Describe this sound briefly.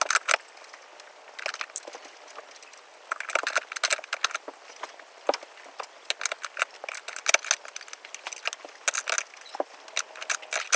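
Rapid, irregular clicks, rattles and scraping as hands work the mount of a hugger ceiling fan at the ceiling, sped up so the handling noises come fast and thin.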